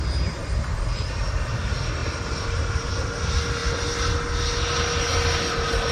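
Distant whine of an E-flite F-16's 70 mm electric ducted fan as the RC jet flies past, a steady tone growing in about two and a half seconds in, over a low rumble of wind on the microphone.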